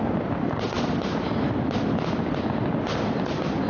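Fireworks display: aerial shells bursting in a dense barrage, overlapping bangs and crackling several times a second.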